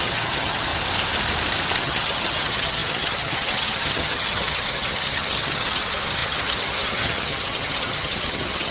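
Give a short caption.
Heavy rain falling steadily: an even hiss of downpour with no thunder.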